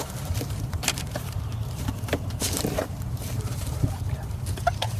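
Chickens pecking close by: scattered light taps at irregular intervals over a faint low rumble.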